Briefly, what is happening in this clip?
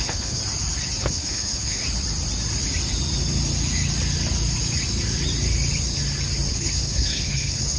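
Outdoor ambience: a steady, high, continuous chorus of insects over a low rumble, with a few short chirps.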